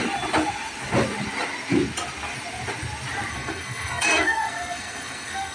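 Gathiya (gram-flour snack) sizzling as they deep-fry in hot oil in a kadai, a steady hiss. A metal utensil clinks and scrapes against the pan several times, loudest about three and a half seconds in.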